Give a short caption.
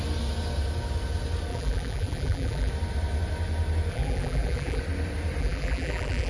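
Engine running with a steady, low rumble.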